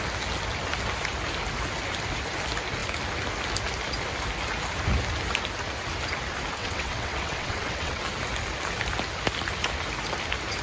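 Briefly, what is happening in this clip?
Steady rain falling, with the ticks of single drops standing out here and there.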